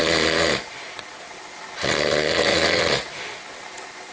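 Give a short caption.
Snoring.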